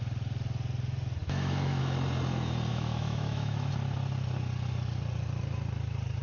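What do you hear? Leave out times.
Small motorcycle's engine running under way, heard from the rider's seat, with its note stepping up and down several times as the rider works the throttle.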